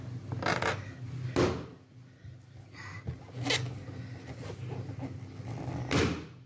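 Balloons being pushed, rubbed and knocked about by a small child's hands, giving a few sharp thumps and taps, the loudest about one and a half seconds in and near the end, with a faint squeak between them.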